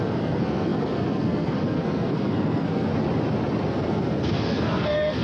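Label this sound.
sea and wind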